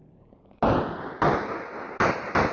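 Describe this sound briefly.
Pistol shots on a practical shooting range: one shot.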